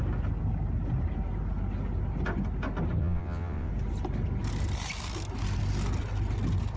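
Boat engine running steadily, with a thump about three seconds in and a brief rushing hiss about five seconds in.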